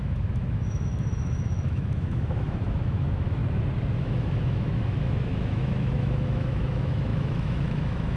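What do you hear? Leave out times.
Steady noise of dense rush-hour street traffic, mostly motorbikes, with a constant deep rumble of engines and tyres.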